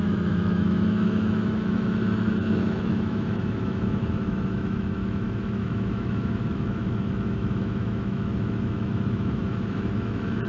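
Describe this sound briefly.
Kolb Firefly ultralight's two-stroke pusher engine and propeller droning steadily in cruise flight, with wind rushing past the open cockpit.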